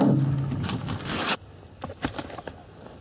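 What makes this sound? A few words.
rustling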